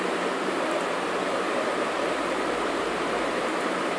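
Steady background hiss with a faint low hum, unchanging throughout; no distinct events.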